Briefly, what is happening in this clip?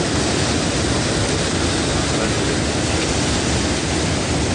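Ocean surf breaking and washing against the rocks and pier below, a steady rushing, with wind buffeting the microphone.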